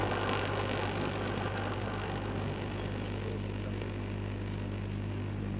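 Microwave-oven magnetron rig humming steadily and low, with the hiss of a plasma flame burning off a paperclip on a wooden board that fades over the first two or three seconds.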